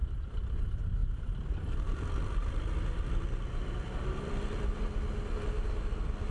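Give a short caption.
Farm tractor's diesel engine running under load.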